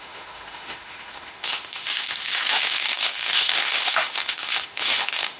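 Foil wrapper of a Magic: The Gathering booster pack being torn open and crinkled: loud crackling begins about one and a half seconds in and lasts about three seconds, with a shorter crinkle near the end.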